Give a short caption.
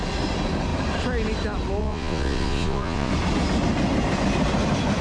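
Freight cars of a CSX manifest train (tank cars, boxcars, lumber flatcars) rolling past on steel wheels: a loud, steady rumble with clickety-clack from the rail joints.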